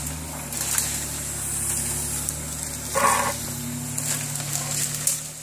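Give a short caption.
Hitachi mini excavator's diesel engine running steadily, its note shifting slightly as the boom and bucket are worked.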